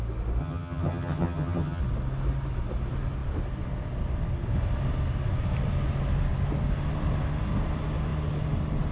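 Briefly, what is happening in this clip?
Ford Ranger Raptor's 2.0-litre bi-turbo diesel engine running steadily as the truck drives over a rocky gravel track, with a heavy low rumble of wind and road noise.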